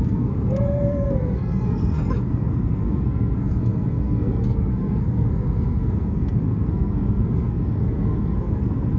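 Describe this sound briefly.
Steady low roar inside a passenger jet's cabin from the engines and the airflow over the fuselage while the airliner descends on approach to land.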